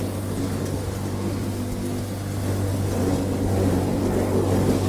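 Tornado electric feed crusher (drobilka) running under load, shredding a bale of straw: a steady low motor hum under the dense noise of the chopping, slightly louder about halfway through.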